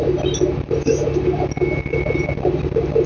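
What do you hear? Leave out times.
Cabin sound of a 2008 Van Hool A300L transit bus with its Cummins ISL diesel engine running, a steady low drone, overlaid with interior rattles and light clinks.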